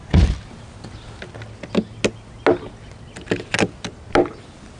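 Lid of a hard plastic cooler shutting with one loud thud, then a series of sharp clicks and knocks as its front latches are pulled down and fastened.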